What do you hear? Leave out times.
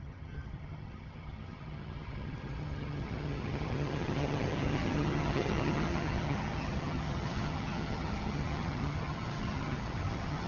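Container freight train passing close by: a steady rumble of wagons running over the rails.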